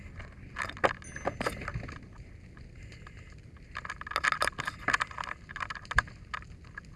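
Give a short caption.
Rattling and clinking of a firefighter's gear and metal hand tools (halligan bar and hook) as he handles them and moves about.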